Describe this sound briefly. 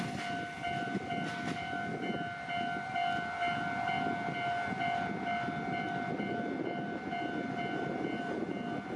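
Japanese level-crossing alarm ringing steadily in its repeating two-tone pattern, signalling a train at the crossing.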